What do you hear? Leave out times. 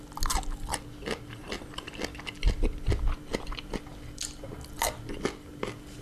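Close-miked chewing of crunchy pickled vegetables, with many irregular crisp crunches and wet mouth clicks.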